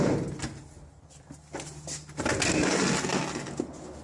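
A door being opened and closed: two loud noises about two and a half seconds apart, each fading out over about half a second.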